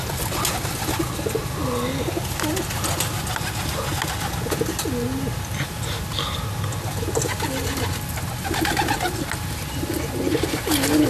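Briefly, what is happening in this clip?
Domestic pigeons cooing, low rolling coos repeated throughout. A few sharp clicks are scattered through it.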